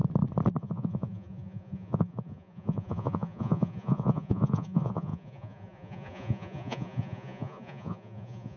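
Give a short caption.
Jeep driving slowly over a rough, muddy dirt road, heard from inside the cab: a low rumble of engine and tyres with frequent knocks and rattles as it bounces over ruts.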